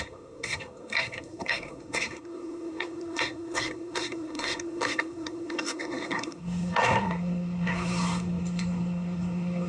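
Chef's knife slicing bell peppers into strips on a wooden cutting board: a string of irregular knife taps against the board, one or two a second. Near seven seconds comes one louder scrape as the cut strips are gathered up with the blade.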